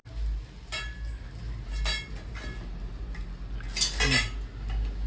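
Tubes of a white metal clothes rack clinking and knocking together as they are handled: about five short metallic clinks, some ringing briefly, the loudest near the end.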